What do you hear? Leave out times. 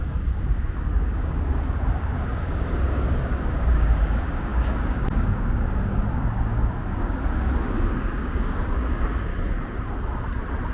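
Steady road traffic on a busy city avenue: cars and other vehicles driving past, with a deep rumble throughout.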